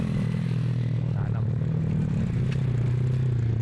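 Small motorcycle engine running as the bike rides past close by, a steady low engine note that sinks slightly in pitch as it goes.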